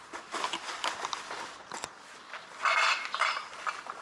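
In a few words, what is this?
cat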